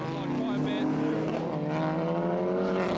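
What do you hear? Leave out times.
Modified car engines accelerating hard as the cars pull away, revving up through the gears: the pitch climbs, drops back at each gear change, and climbs again several times.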